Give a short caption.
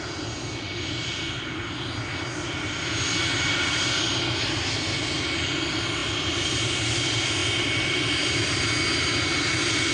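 Cirrus SF-50 Vision Jet's single turbofan engine running as the jet taxis: a steady rush under high whining tones.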